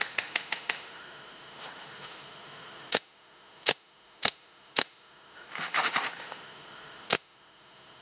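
Paintball markers firing: a quick string of about five pops, then loud single shots roughly every half second, a tight flurry of pops about five and a half seconds in, and one last shot near the end.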